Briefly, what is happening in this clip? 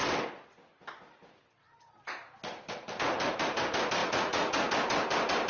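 Close automatic rifle fire.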